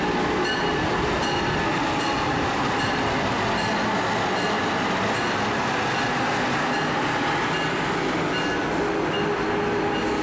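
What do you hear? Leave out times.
Amtrak Acela Express high-speed electric trainset rolling past at close range.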